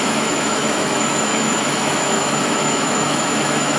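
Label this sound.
gas torch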